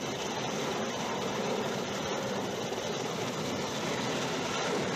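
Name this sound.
jet aircraft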